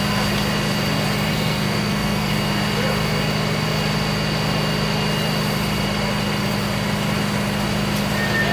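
Steady drone of fire-service machinery: an engine running at constant speed, low and even, without change.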